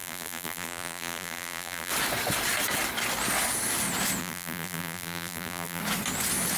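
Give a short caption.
Dry paper kitchen towel rubbing and crinkling against a small copper-plated 3D-printed figure as it is buffed by hand, with many small crackles. The towel carries no polish; the rubbing is brightening the fresh copper plating.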